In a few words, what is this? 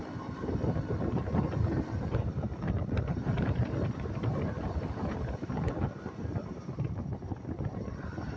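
motorized bicycle engine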